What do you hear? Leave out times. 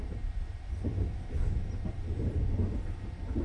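Sunrise Express sleeper train (285-series electric train) running at speed, heard from inside a compartment: a steady low rumble with irregular knocks from the wheels and running gear.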